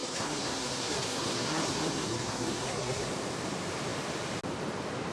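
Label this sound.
ocean waves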